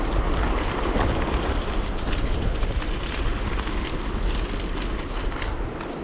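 Bicycle tyres rolling fast over loose gravel, with scattered small crunches and pings of stones, under steady wind noise on the microphone.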